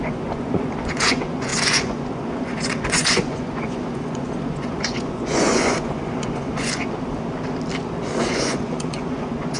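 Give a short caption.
Person eating stir-fried instant ramen noodles: irregular slurps and chewing.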